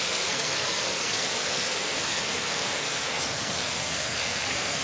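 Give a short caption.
Shallow creek rushing over rocks and small riffles, a steady noise of flowing water.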